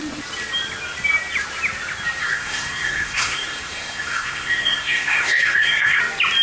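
Native forest birdsong: several birds give overlapping chirps and quick whistled notes. The calls grow busier and louder about five seconds in.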